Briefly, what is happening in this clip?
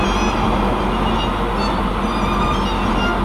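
Steady road and tyre noise of a car cruising at highway speed, heard from inside the cabin as an even low rumble.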